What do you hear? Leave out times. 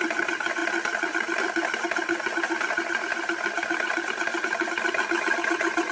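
Euler's Disk, a heavy steel disk, spinning and rolling on its concave mirrored base.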